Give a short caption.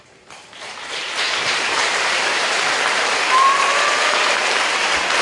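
Audience applauding after a poem reading.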